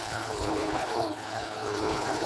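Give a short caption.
Motorcycle engines running inside a steel-mesh globe of death.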